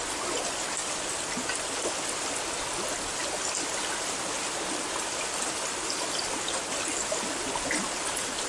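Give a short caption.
Steady rain.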